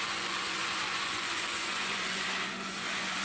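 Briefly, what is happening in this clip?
Feed crushing and mixing machine running steadily, crushing feed: a loud, even grinding noise with a steady low hum underneath.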